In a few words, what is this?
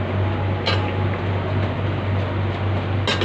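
wok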